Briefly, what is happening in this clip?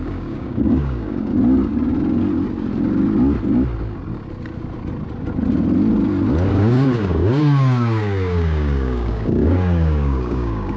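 KTM two-stroke enduro bike engine revving hard through deep mud, its pitch rising and falling.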